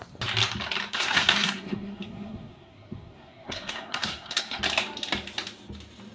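Plastic snack packet crinkling in quick, sharp crackles as it is squeezed to pipe a paste, in two spells.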